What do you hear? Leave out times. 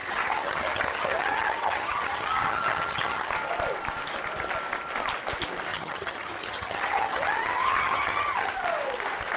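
Audience applauding steadily, with a few voices calling out over the clapping now and then.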